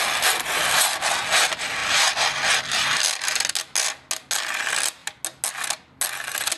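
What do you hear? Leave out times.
Metal washboard played with thimbles on the fingertips: fast, rhythmic scraping and tapping across the ridges, in phrases broken by short pauses.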